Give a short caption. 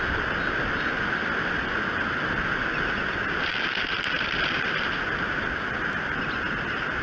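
Steady hiss of rain and wind on the nest microphone.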